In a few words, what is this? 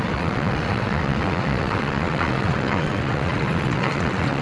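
wading splashes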